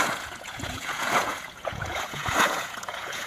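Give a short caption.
Muddy water being bailed out of a shallow ditch pool with a plastic bucket.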